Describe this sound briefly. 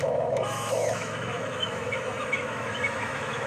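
Electric drive motors and gearboxes of a Huina 1569 RC bulldozer whirring steadily as it pushes soil.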